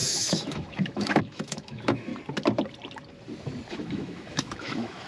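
Irregular taps and knocks on a small fishing boat, opening with a brief hiss.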